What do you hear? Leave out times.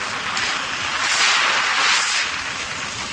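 Steady rushing hiss of wind noise from riding a motorcycle at speed, swelling louder a few times.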